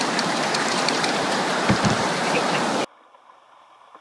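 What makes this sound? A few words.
river water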